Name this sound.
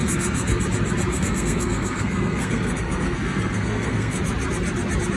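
felt-tip pen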